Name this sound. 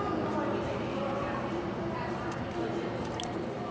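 watch case opener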